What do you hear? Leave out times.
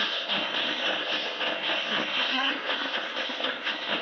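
Pannier tank steam locomotive chuffing as it pulls away.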